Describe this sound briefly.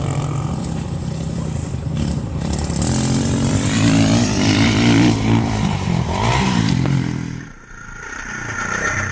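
Kawasaki KX450F single-cylinder four-stroke motocross engine, heard close, accelerating and easing off again and again, its pitch repeatedly rising and falling.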